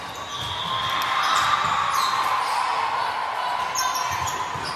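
Volleyball rally in a large, echoing gym: ball hits and play on the court under players' calls and spectators' voices, getting louder near the end.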